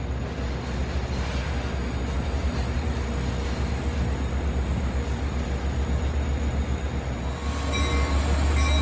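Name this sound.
train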